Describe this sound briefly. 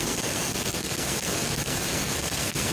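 Light rain pattering: a steady hiss scattered with sharp drop ticks, over a thin steady high tone.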